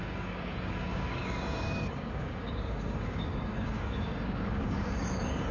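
Outdoor city traffic noise, steady and growing louder, with a few faint short chirps above it.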